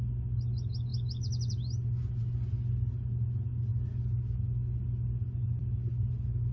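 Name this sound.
songbird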